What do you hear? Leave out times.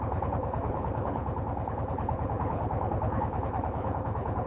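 A boat's engine running steadily at an even speed, heard close up from on board: a fast, even chugging under a steady hum, with no change in pace.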